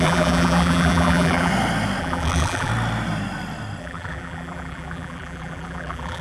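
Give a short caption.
Kubota M6040 SU tractor's four-cylinder diesel engine running under load while tilling mud in a flooded rice paddy, its revs rising and falling again and again.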